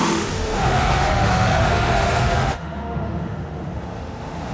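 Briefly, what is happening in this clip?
Mercedes-Benz SLS AMG V8 engine revving and accelerating hard, its pitch rising.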